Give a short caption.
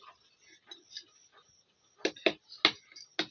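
Steel ladle clinking and knocking against steel cookware.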